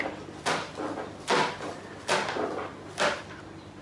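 Small plastic pigment jar and its lid being handled: five short, sharp knocks and scrapes, a little under a second apart.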